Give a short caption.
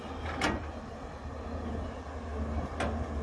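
Heavy diesel engine of an excavator loading a dump truck, running steadily with a low rumble. Three sharp clanks break through it.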